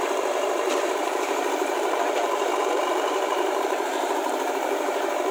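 Diesel engines of a JCB 3DX backhoe loader and a Swaraj 735 FE tractor running steadily while the backhoe loads the trolley, with a single knock about half a second in.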